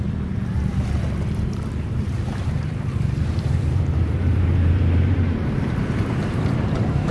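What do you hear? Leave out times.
Low drone of a boat engine out on the water.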